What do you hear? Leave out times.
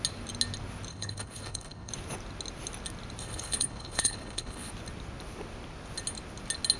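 Small metal ID tag on a cat's collar clinking.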